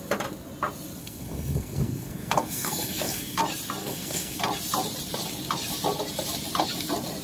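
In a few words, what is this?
wok stir-frying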